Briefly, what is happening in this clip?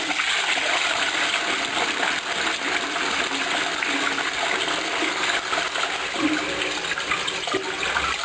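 Toilet flushing.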